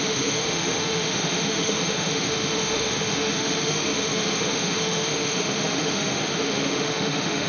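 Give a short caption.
Band sawmill running steadily at full power, its blade sawing lengthwise through a mahogany log.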